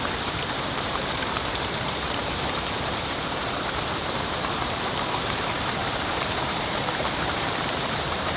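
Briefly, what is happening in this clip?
Steady rush of running water in a Japanese garden, an even hiss with no breaks.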